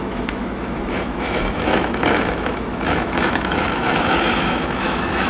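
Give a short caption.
Utility knife blade drawn along a metal straight edge, slicing through leather to cut a strip.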